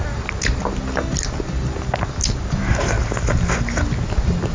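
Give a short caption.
Close-miked chewing and biting of braised chicken: irregular sharp mouth clicks as an elderly woman eats.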